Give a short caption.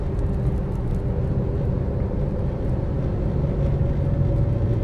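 Car driving slowly through city traffic: a steady low rumble of engine and road, with a faint engine hum that drifts up and down in pitch.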